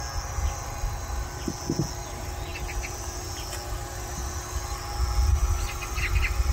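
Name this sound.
insects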